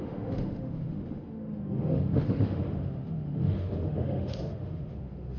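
Tuned twin-turbo 4.0-litre V8 of an Audi RS7 C8 coming off the throttle after a full-power pull. Its tone falls away at the start, then turns into an uneven rumble with a few brief sharp sounds.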